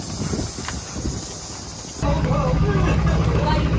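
Footsteps on a stone walkway with faint voices, then an abrupt cut about two seconds in to a louder steady low engine hum from idling tour boats with people talking nearby.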